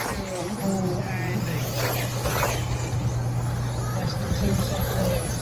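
Electric motors of 4WD RC off-road buggies whining as the cars race past, several short whines falling in pitch as they go by. A steady low hum sets in about a second in.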